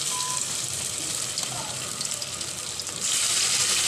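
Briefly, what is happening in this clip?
Hot cooking oil sizzling as spoonfuls of banana-heart (banana blossom) patty batter fry in an aluminium pot.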